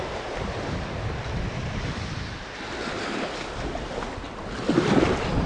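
Small surf washing up a sandy beach with wind buffeting the microphone, and a louder splash about four and a half seconds in as a small queenfish is let go into the shallow wash.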